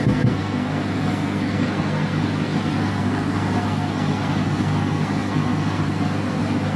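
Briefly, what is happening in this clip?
Front-loading washing machine running with water still in the drum: a steady motor and pump hum, with a few knocks as the drum turns.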